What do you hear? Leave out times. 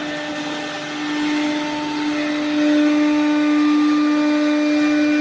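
CNC wood router's spindle whining at a steady pitch as its bit routes grooves into a solid-wood door panel. The cutting noise grows louder and softer several times as the bit moves along the cut.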